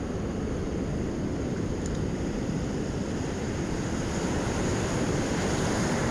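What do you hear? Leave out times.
Steady rush of ocean surf breaking and washing around the legs, with wind rumbling on the microphone.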